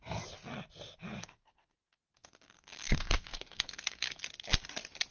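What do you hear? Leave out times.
Foil or plastic blind-box packaging crinkling and tearing as it is pulled open.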